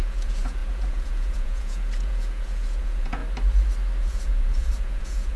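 Paper tissue rubbing and scuffing over a graphics card's GK110 GPU die as old thermal paste is wiped off, with a few light ticks about halfway through. A steady deep rumble underneath is the loudest part.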